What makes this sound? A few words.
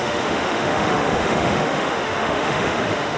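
ocean waves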